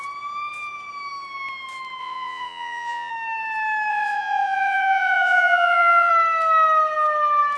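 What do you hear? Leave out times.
Fire engine siren wailing.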